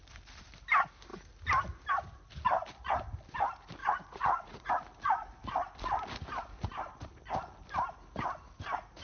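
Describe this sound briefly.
One-year-old beagle pup giving tongue on a solo run.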